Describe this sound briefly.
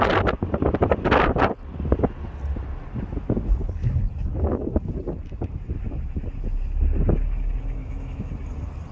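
Wind buffeting a handheld microphone outdoors.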